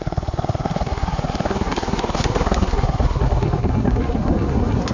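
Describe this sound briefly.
Evergo-built Montgomery Ward 48-inch cast aluminium spinner ceiling fan running on high speed. Its strong downdraft buffets the microphone into a loud, steady rumble that swells and eases, with a few light clicks.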